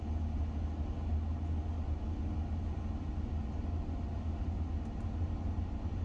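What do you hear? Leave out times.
Airbus A380's four jet engines at takeoff power, heard from inside the cabin through the takeoff roll and liftoff.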